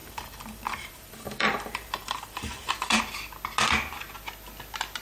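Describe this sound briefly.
White plastic case of a Computherm wireless room thermostat being handled and prised open by hand: scattered plastic clicks, snaps and scrapes.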